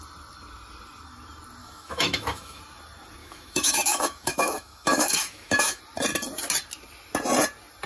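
Serving spoon clinking and scraping against a cooking pot as chicken is spooned in over a layer of rice: one knock about two seconds in, then a quick run of clinks and scrapes.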